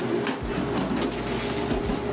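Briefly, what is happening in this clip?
Plastic cling film being stretched and pressed over a steel mixing bowl, with scattered crackles and taps, over a steady machine hum.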